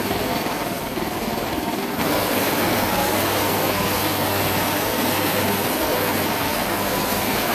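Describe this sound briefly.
AH-1Z Viper attack helicopter's twin turbine engines and four-blade rotor running as it hovers in and sits on the ramp. A steady loud rotor and turbine noise with a constant low hum, shifting abruptly in tone a few times.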